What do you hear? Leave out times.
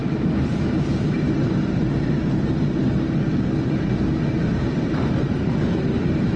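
San Francisco cable car running along its track.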